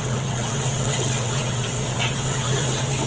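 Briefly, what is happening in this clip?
A steady low hum with no change in pitch.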